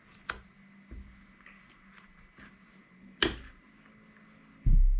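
Metal fork clicking against a ceramic bowl a few times while zucchini slices are turned in thick batter, with one sharper click about three and a half seconds in. Near the end a loud dull thump that dies away slowly.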